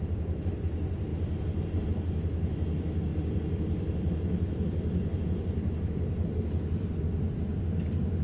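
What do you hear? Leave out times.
Cabin noise inside a KiHa 185 diesel railcar under way: a steady low drone of the diesel engine and running gear.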